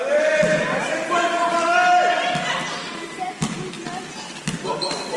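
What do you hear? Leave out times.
A basketball bouncing on an indoor court floor: several separate thuds, with players' and spectators' voices echoing in a large sports hall.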